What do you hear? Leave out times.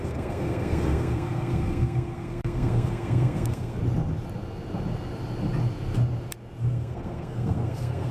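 Wuppertal Schwebebahn suspension railway car in motion, heard from inside: a loud, steady low rumble of the car running along its overhead rail.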